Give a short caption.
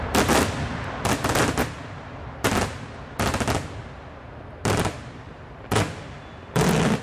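Daytime fireworks shells bursting overhead.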